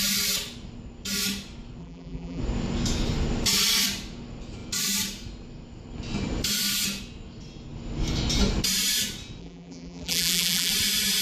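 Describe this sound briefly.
Compressed-air blow gun blasting air into the exhaust ports of a Pacesetter tube header, in about seven short hissing bursts.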